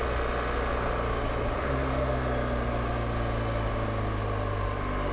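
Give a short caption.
BMW GS adventure motorcycle's engine under way, its pitch climbing as it pulls and dropping back at gear changes.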